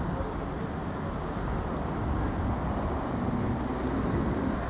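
Steady road traffic noise, cars passing on a city street.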